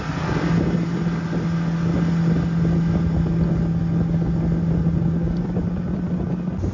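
Bass boat's outboard motor running at steady speed across open water, a steady engine hum over the rush of wind and water. Near the end the engine note drops lower as the throttle comes back.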